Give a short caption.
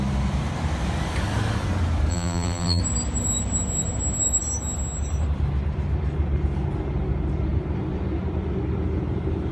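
City traffic noise: a steady low rumble of trams and road vehicles on snowy streets.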